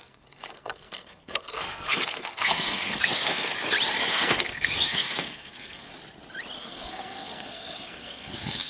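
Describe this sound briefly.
ARRMA Kraton 6S RC truck's brushless electric motor and gear drive whining high-pitched, rising and falling in pitch with the throttle, in several hard runs with short quieter gaps between them.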